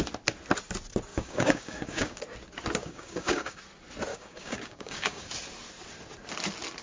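A cardboard box being opened by hand: flaps pulled up and folded back, with irregular scrapes, taps and clicks, and plastic bags of kit parts crinkling near the end.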